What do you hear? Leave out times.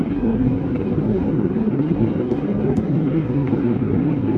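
Jet aircraft engines running on the flight line.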